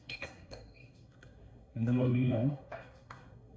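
Metal wire whisk clicking and clinking against a small ceramic bowl of milk in a few sharp taps as it is put down to rest in the bowl. About one and a half seconds in there is a short, held vocal sound, louder than the taps.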